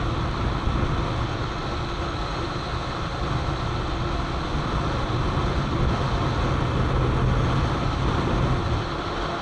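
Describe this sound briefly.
Bajaj Pulsar 220F motorcycle on the move.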